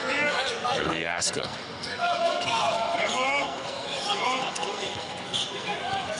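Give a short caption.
Court sound of a live basketball game: the ball bouncing on the hardwood floor with sneakers squeaking as players move, and scattered shouts from players and bench.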